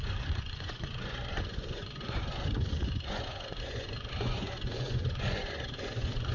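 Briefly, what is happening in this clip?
Action-camera ride audio from a single-speed cyclocross bike raced over rough ground: heavy wind buffeting on the microphone with tyre rumble, and frequent sharp clicks and rattles from the bike.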